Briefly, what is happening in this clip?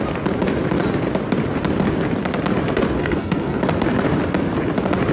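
Fireworks display going off without a break: a dense, rapid run of sharp cracks and bangs.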